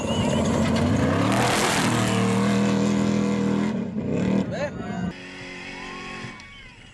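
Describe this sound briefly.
Off-road desert race trucks (Trophy Trucks and Class 1 racers) speeding past one after another on a dirt course. Their engines rev up and fall away with each pass. There are about six passes.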